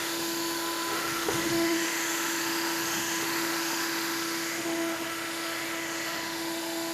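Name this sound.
vacuum cleaner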